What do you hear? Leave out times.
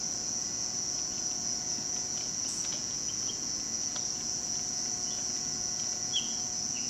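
Steady, high-pitched insect chorus trilling without a break.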